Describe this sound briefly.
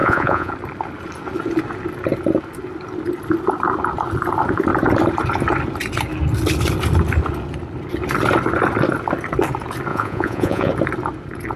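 Varla Eagle One Pro dual-motor electric scooter ridden fast over a bumpy dirt trail: a steady motor whine over the rumble of the tyres, with frequent knocks and rattles as it hits bumps.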